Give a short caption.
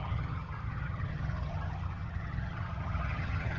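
Robinson R22 Beta helicopter's engine and rotor running with a steady drone as it flies low past.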